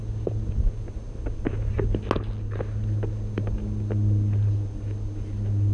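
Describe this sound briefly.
Cricket bat knocking against a ball in a practice net: a few sharp knocks.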